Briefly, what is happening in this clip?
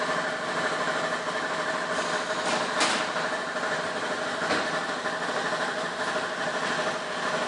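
Industrial plastics-processing machinery running steadily: a constant machine whine over a dense mechanical noise, with occasional sharp clicks.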